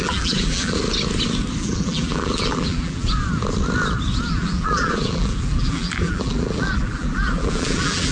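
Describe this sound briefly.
Tabby cat purring steadily while being stroked.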